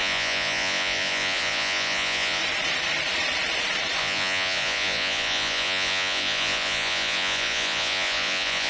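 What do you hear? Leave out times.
Sawmill band saw running steadily, its blade sawing lengthwise through a large log.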